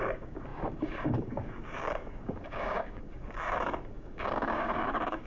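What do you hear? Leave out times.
Adhesive tape being pulled off the roll and pressed along a carpeted floor, in a string of irregular rasping pulls.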